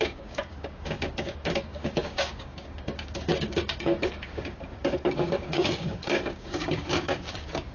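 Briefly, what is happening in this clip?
Irregular metal clicks and clinks from a screwdriver and hose clamp as the raw-water hose is loosened and worked off a marine diesel's raw-water pump. Seawater left in the hose drips into a plastic catch container.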